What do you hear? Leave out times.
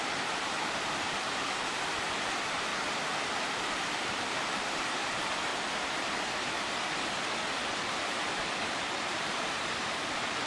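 The Ganga (Bhagirathi) river rushing over the boulders of its gorge, a steady, unbroken sound of running water.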